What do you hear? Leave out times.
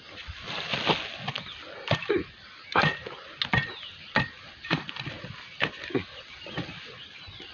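Hand hoe striking hard earth and bamboo roots: about eight sharp chopping strikes at an uneven pace, a few with a short metallic ring from the blade, after some scraping of soil.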